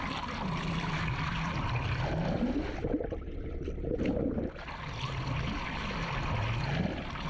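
Water rushing over a GoPro held underwater beside a moving boat, a loud steady churn with a low note that slides up and down several times.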